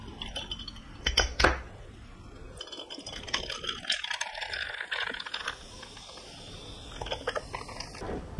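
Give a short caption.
Dishes and metal utensils clinking and knocking in a home kitchen.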